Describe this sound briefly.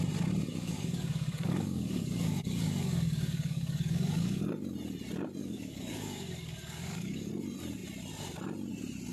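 BMW R18's 1,802 cc boxer twin running through custom slip-on mufflers, revved repeatedly by hand on the throttle. The revs rise and fall back to idle several times.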